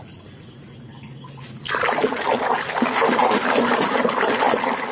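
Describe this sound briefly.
Soapy, muddy water in a plastic basin being sloshed and splashed by a hand scrubbing a toy vehicle.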